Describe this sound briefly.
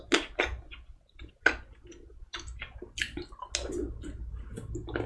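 Close-up chewing of a white-chocolate-coated vanilla ice cream bar.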